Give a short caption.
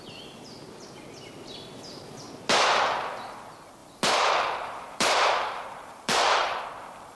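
Five pistol shots.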